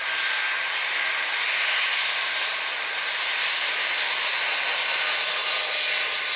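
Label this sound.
jet engine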